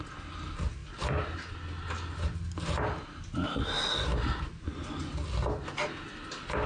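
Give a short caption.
A kitchen knife chopping a red onion finely on a cutting board.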